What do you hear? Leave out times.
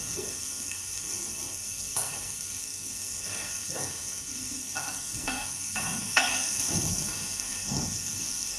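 Chicken and vegetable skewers sizzling steadily in a hot ridged grill pan. Light clicks and taps come through the sizzle as the skewers are turned over in the pan with a metal spoon.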